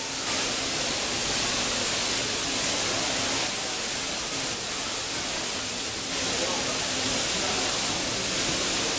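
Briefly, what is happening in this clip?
Heavy rain on the station's platform roof and water pouring down through the leaking roof: a loud, steady rushing hiss.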